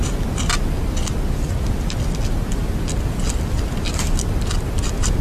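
Beaver gnawing a tree trunk: irregular crisp clicks and crunches of its incisors biting wood chips, some coming in quick clusters, over a low steady rumble.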